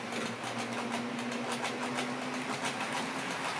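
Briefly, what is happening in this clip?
Model train running on the layout track: a steady rolling rumble of small wheels on rail with a faint motor hum.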